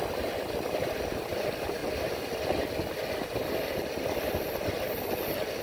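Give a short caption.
Steady rumbling wind and road noise from a moving bike.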